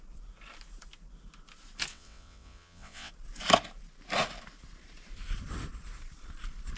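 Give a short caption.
Long-handled digging tool chopping and scraping into packed earth and gravel on a cave floor.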